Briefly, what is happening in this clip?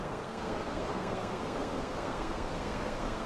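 Steady rushing noise, like falling water or spraying mist, with a murmur of visitors' voices, echoing under a glass dome.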